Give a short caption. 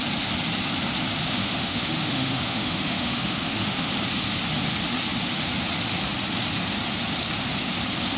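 Steady rush of a small waterfall pouring into a shallow river pool, with water moving around the legs.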